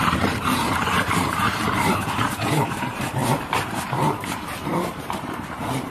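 English bulldogs making dog sounds while a skateboard rolls over brick paving, with many irregular clicks.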